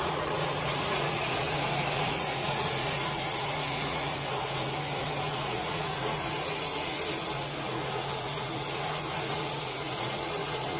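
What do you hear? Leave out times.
Electric sheep-shearing handpiece running steadily with a constant hum while its cutter clips through a sheep's fleece.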